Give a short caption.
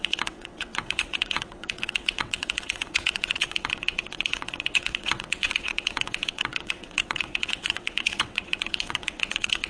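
Steady, fast typing on a mechanical keyboard: a Geonworks Frog board with lubed Alpaca v2 linear switches on an aluminum plate, giving a dense run of sharp keystroke clacks.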